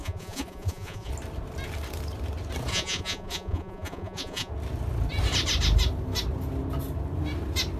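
Zebra finch bathing in a shallow bird bath, fluttering its wings in the water in short bouts of rapid splashing, about two and a half, five and seven and a half seconds in.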